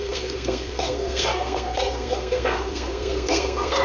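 Silicone spatula stirring dried prawns around a stainless-steel pan, scraping the metal in uneven strokes, with a light sizzle from the frying. The prawns are being stirred until the water left from washing cooks off and they turn dry.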